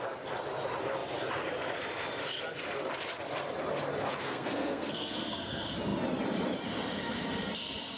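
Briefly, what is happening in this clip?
Aero L-39 Albatros jet trainers flying overhead: continuous jet engine noise with a high whine.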